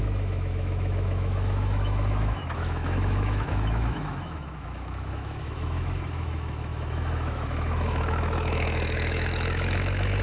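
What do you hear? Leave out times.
Rat truck's diesel engine, running on burnt motor oil, pulling down the road with the engine pitch climbing through the gears.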